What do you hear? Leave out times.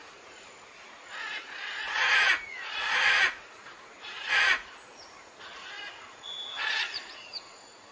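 Birds calling in forest: a scatter of short chirps and whistled notes that glide up and down, with several louder bursts, the loudest ones late on.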